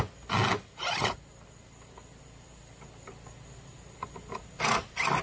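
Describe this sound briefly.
Cordless drill driving screws in short bursts.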